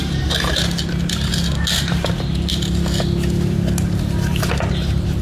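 Scattered light clicks and rubbing of hard plastic as a replacement radiator cooling-fan motor and its wiring are pushed into a plastic fan shroud, over a steady low background hum.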